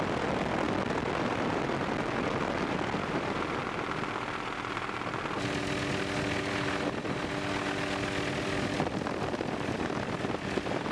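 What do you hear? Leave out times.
Helicopter in flight heard from inside the doorless cabin: a steady engine and rotor drone under heavy wind rush on the microphone.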